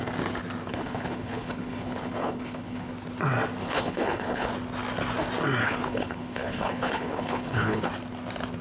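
Fingers and fingernails picking and prising at the glued flap of a small white cardboard card box: scratching, with a few sharp cardboard clicks as the glue gives. A few short low vocal grunts and a steady low hum sit underneath.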